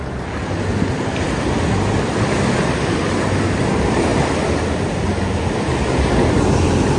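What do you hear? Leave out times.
Ocean surf breaking and washing up the beach.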